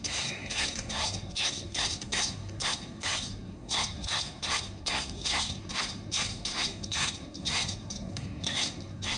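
Metal vegetable peeler scraping the skin off a large Bramley cooking apple in short repeated strokes, about three a second, over a steady low hum.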